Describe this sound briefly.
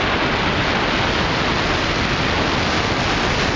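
Airflow rushing over the onboard camera of a Skywalker 1900 RC glider in flight, a loud steady hiss.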